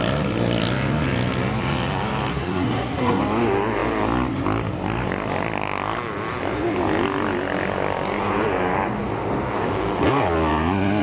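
Several sidecar motocross outfits racing on a dirt track, their engines revving hard and rising and falling in pitch through gear changes and throttle.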